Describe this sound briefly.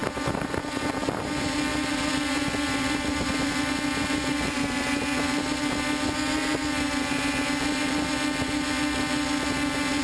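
The motors and propellers of a DJI F550 hexacopter running in flight, heard close up from the camera on board as a loud, steady hum. The pitch wavers slightly as the throttle shifts.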